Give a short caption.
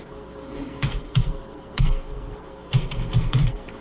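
Typing on a computer keyboard.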